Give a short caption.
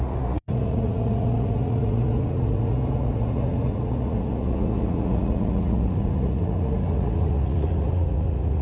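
Triumph GT6 Mk2's two-litre straight-six engine pulling uphill under load. Its revs climb.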